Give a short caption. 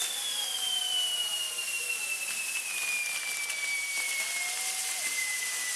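Maltese ground fireworks (nar tal-art) burning.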